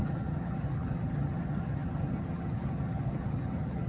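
RGE-20 diesel-electric locomotive's engine idling steadily, with a thin steady whine above the low running.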